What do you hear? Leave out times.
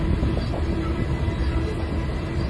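Loaded freight train of covered hopper cars rolling past: a steady rumble of steel wheels on the rails, with a few sharper clacks. Faint thin squeal tones from the wheels sit over the rumble.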